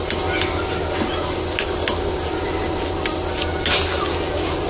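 Metal spoon stirring a thick, soft mixture in a glass bowl, with a handful of sharp, irregular clicks where the spoon knocks against the glass.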